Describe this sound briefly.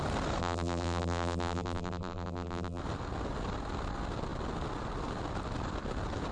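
Porsche 911 flat-six engine accelerating hard from inside the cabin.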